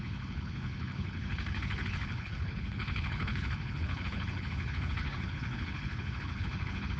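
Outdoor background: a steady low rumble with faint distant voices.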